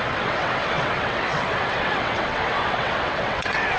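Steady murmur of a ballpark crowd, then near the end a single sharp crack of a wooden bat fouling a pitch straight back.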